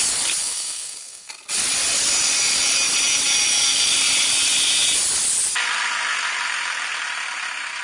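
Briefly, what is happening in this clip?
Angle grinder cutting lengthwise through PVC drain pipe, heard quietly as a steady hiss.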